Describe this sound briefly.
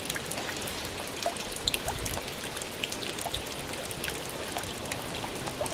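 Solar fountain running, its falling water splashing and trickling steadily, faint.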